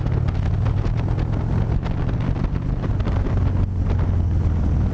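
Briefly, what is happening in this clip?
Harley-Davidson V-twin engine running at road speed, heard from the rider's seat with wind rushing over the microphone.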